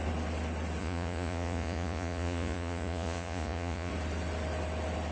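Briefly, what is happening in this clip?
WDP4D diesel locomotive's EMD two-stroke engine running with a steady, deep rumble and a faint hum.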